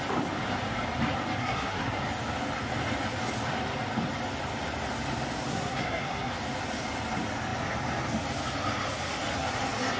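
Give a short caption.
A bench-top workshop machine's motor running steadily while a cricket bat blade is worked against it, giving a continuous mechanical noise.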